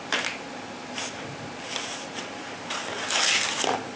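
Packaging being handled: a flat metal wrench laid onto a plastic bag, then a rail handguard worked out of its dense foam packing. A series of short rustles and scrapes, the loudest in the second half.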